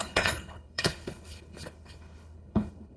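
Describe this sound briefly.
Kitchen clinks as a metal spoon and spice jars are handled among bowls.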